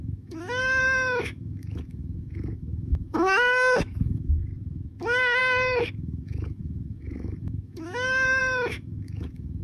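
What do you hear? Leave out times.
Domestic cat meowing for food.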